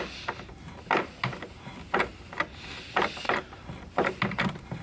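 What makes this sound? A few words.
screwdriver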